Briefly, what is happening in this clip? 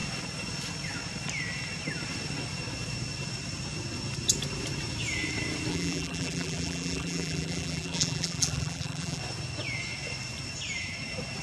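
Outdoor ambience: a low steady rumble and a steady high-pitched drone.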